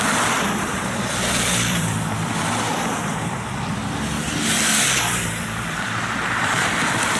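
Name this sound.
car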